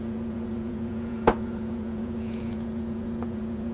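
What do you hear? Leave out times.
Steady mechanical hum holding two low tones over a faint rumble.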